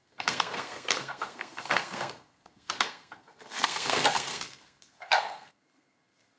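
Brown paper shopping bag rustling and crinkling as hands rummage in it and lift an item out, in several crackly bursts.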